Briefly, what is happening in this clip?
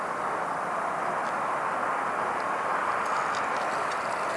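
Jet engine noise from a Boeing 787 Dreamliner on short final approach, a steady rushing sound that grows a little louder as the airliner closes in on the runway.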